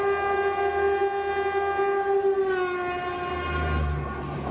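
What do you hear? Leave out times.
A WAP-4 electric locomotive's horn sounds in one long blast as the locomotive approaches at speed.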